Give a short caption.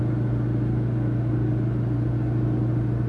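Penn Zephyr ceiling exhaust fan running steadily, giving a strong, even low hum with fainter steady tones above it.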